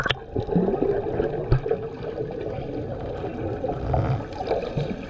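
Muffled water noise of a camera held just under the sea surface, with a few sharp splashes right at the start as it dips in, then a steady underwater swirl and bubbling.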